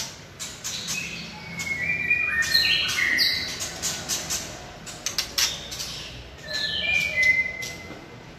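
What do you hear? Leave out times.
White-rumped shama singing a fast, varied run of whistled and chattering phrases, mixed with frequent short flutters and sharp taps as it hops about its cage.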